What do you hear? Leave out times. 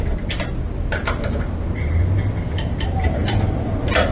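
Scattered sharp metallic clicks and clinks of a socket wrench on the wheel nuts as they are tightened.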